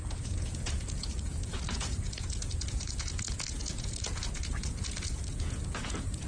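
Irregular small crackles and pops from a charcoal grill, with instant noodles simmering in an aluminium mess tin on the grate, over a low steady rumble.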